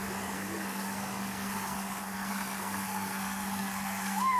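Steady spray of water from a pipe splashing into an above-ground pool, over a constant low hum. Near the end comes a short high call that rises, then slides down.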